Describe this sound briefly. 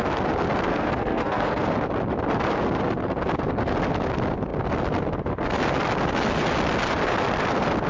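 Wind rushing over the microphone at an open car window while driving, with road and engine noise under it. The rush drops briefly a couple of times.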